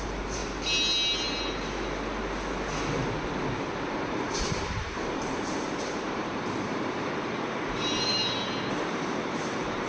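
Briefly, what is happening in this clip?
Steady rushing background noise.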